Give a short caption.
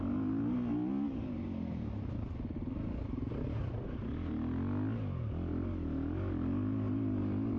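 GasGas EC350F's 350 cc single-cylinder four-stroke engine being ridden hard, its revs climbing and dropping again and again with the throttle.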